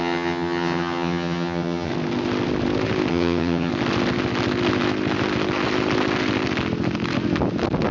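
Sport quad's engine idling steadily, its pitch stepping up slightly about one and a half seconds in.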